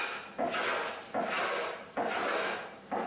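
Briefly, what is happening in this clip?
Small block plane shaving a wooden paddle blank, each push a short rasping stroke that peels off a curl of wood.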